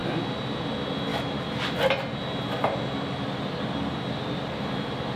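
Steady running noise of a machine, with a few light metal clinks about one and a half and two and a half seconds in.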